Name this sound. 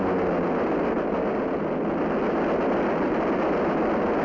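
aircraft engine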